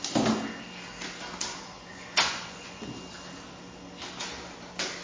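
Picture frames being taken apart by hand: a series of sharp clicks and knocks from the frame backs and clips, about eight in all, including a duller thud a little under half a second in.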